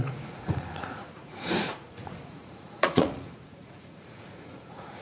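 A long rod knocking and prodding among old pipes and debris on a floor: a few separate knocks near the start and just under a second in, a short rushing noise, and a sharper knock about three seconds in.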